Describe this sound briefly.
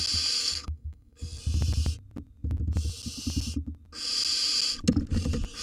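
Barn owl nestlings giving their rasping, hissing snore calls.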